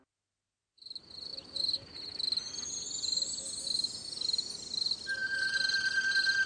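Crickets chirping as a night-time ambience, fading in after about a second of silence as a quick, evenly pulsing high trill. A second steady tone joins about four and a half seconds in.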